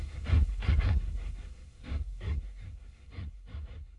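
Hip-hop drum beat playing on its own at the end of the track, kick and snare hits about two to three a second, fading out steadily.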